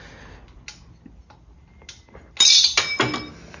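After a quiet stretch, a sharp metallic clink rings briefly about two and a half seconds in, followed by a few smaller clatters: metal hardware or a tool knocking against metal.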